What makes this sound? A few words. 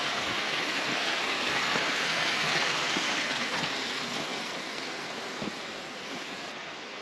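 stream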